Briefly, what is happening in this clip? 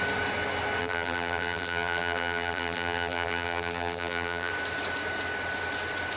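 Diesel freight locomotive running close by: a loud, steady engine drone with a low throb.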